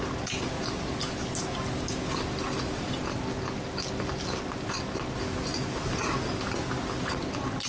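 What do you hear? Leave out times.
Close-miked biting and chewing of a crispy breaded pork chop: irregular crunches and mouth clicks.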